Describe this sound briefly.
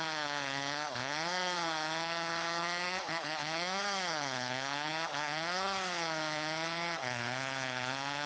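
Two-stroke chainsaw running under load, rip-cutting a terap log lengthwise into boards.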